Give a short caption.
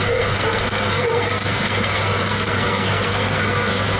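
Spring rolls frying in hot oil: a steady bubbling, crackling sizzle over a low steady hum.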